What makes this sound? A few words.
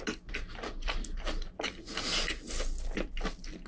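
chewing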